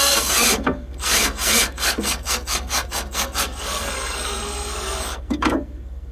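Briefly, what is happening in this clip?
Cordless drill-driver working at a pickup's headlight mount, run in many short bursts with its whine rising and falling.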